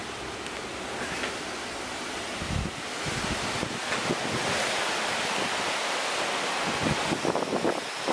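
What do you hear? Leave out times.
Strong, gusty wind buffeting the microphone over the steady rush of surf breaking on a beach.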